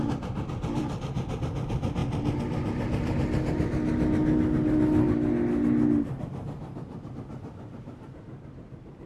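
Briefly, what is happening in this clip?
N&W 611, a J-class 4-8-4 steam locomotive, working a train past with its chime steam whistle sounding long, long, short, long: the grade-crossing signal.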